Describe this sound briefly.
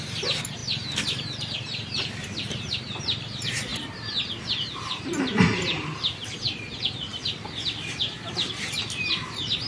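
Chickens calling continually in a dense run of quick high chirps, with a few sharp clicks as vegetables are sliced on a boti's upright blade.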